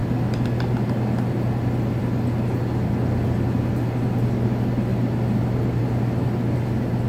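Aquarium filter pump running: a steady low hum under an even hiss, with a few faint ticks about half a second in.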